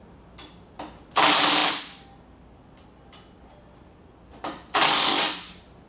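Cordless power tool run in two short bursts, about a second in and again about four and a half seconds in, tightening bolts at the top of a Harley touring bike's front fork. A few light clicks come before the first burst.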